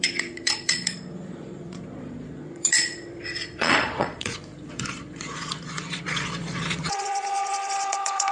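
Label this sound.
spoon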